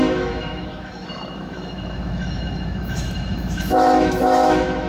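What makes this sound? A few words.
train horn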